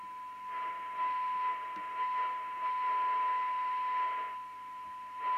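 CB radio receiver's speaker sounding a steady 1 kHz test tone from a weak signal-generator signal, with hiss that swells, fades and returns as the cores of the receiver's tuning coils are turned during receive alignment.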